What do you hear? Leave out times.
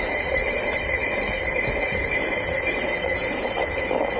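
Stone hand quern grinding rice.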